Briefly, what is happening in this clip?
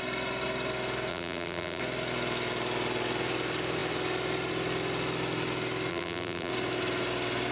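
FIAT 1380 DT tractor's six-cylinder diesel engine running steadily under load while pulling a plough through wet, heavy soil.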